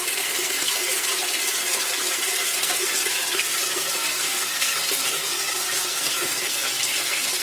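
A Whirlpool direct-drive top-loading washer filling: water pours steadily into the tub before the agitator starts.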